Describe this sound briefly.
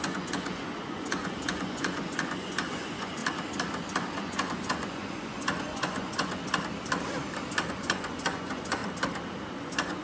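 CNC oscillating knife cutting machine running.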